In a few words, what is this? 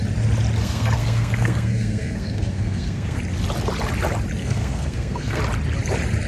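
lake waves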